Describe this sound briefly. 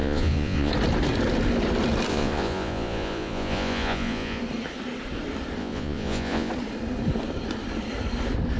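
Mountain bike descending a loose, blown-out dirt trail: wind rumbling on the microphone, tyres running over dirt, and the bike rattling and knocking over bumps.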